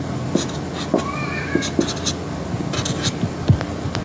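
Marker pen drawing and writing on paper: faint, scratchy strokes of the felt tip with small taps as it touches down, in short irregular bursts.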